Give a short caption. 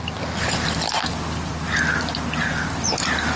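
Doberman chewing and crunching on a whole raw, feathered chicken.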